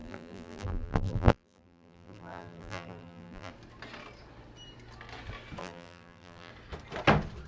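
Camera handling and footsteps, with scattered clicks and knocks; the sound cuts off abruptly about one and a half seconds in, then carries on quieter, with a sharper knock near the end as a door is reached and opened.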